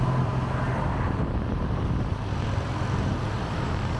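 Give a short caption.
Steady engine hum of a moving vehicle heard while riding in it, with road and wind noise over the microphone.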